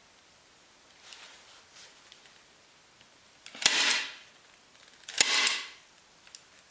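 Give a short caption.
Staple gun driving staples through upholstery fabric into a plywood seat base, firing about a dozen sharp shots at irregular intervals, some in quick pairs.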